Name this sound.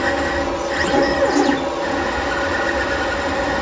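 3D printer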